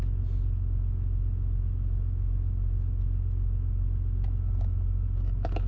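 Steady low rumble of a diesel semi truck idling, heard from inside the cab. A few light clinks of cookware ride over it, the loudest about five and a half seconds in.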